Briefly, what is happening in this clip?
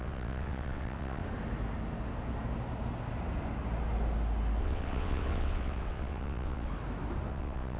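Road traffic on a busy city street.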